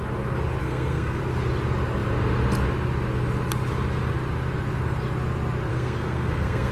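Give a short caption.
Railway track tamping machine's engine running steadily with a low hum.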